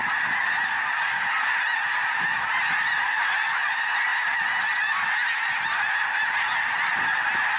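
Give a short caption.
A huge flock of snow geese calling: a loud, dense chorus of overlapping honks.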